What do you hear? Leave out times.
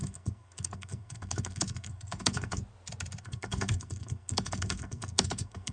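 Rapid, irregular computer keyboard typing clicks, with a couple of short pauses, used as the sound of on-screen text being typed out.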